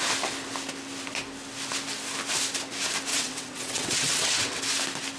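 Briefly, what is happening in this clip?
Cat scuffling with a cloth valerian pillow.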